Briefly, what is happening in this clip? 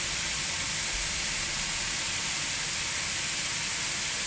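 Farm machinery running steadily, a loud continuous mechanical noise with a strong high hiss over it and no change in pace.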